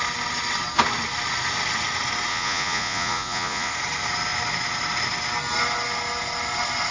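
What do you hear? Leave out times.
CNC router milling aluminum.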